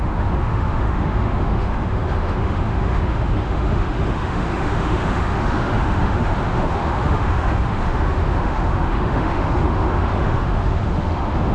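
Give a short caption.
Steady rumble of city road traffic mixed with wind on the microphone of a moving bicycle.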